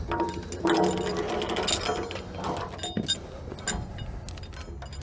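Steel chain being handled and hooked up, its links clinking and rattling in a run of sharp metallic clicks and knocks, busiest in the middle.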